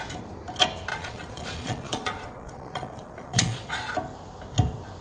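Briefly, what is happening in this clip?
A steel pry bar levering a stuck rear brake caliper off its disc: a scattering of sharp metal clicks and knocks at irregular intervals as the caliper works loose.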